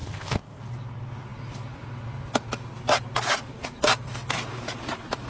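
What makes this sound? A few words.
kitchen utensils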